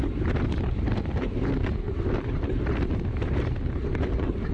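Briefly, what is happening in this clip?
Loud, steady wind buffeting on the microphone of a camera riding on a racing bicycle at race speed, with frequent small knocks mixed in.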